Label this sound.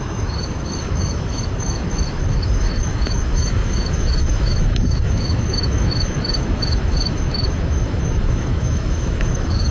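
cricket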